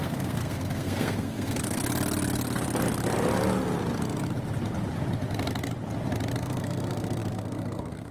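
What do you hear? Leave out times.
Harley-Davidson V-twin motorcycle engines running steadily in a group ride, heard from a moving bike, with a couple of brief louder swells.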